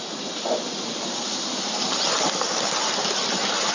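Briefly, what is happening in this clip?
Lionel O-gauge Amtrak Dash 8 locomotive and Superliner cars running on three-rail tinplate track.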